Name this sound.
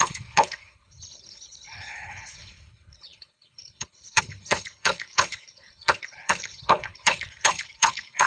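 hammer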